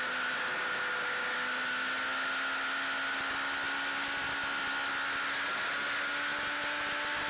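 Motorcycle engine running at steady speed under heavy wind rush on the onboard microphone, its note easing slightly up through a bend in the second half.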